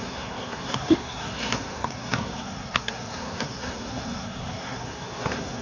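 Insects trilling steadily at a high pitch, with scattered soft clicks and knocks.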